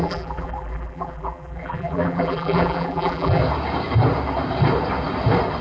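Miele Softtronic W5820 front-loading washing machine washing: water and wet laundry sloshing and splashing in the turning drum. A low steady hum gives way about two seconds in to sloshing with dull thumps roughly every two-thirds of a second.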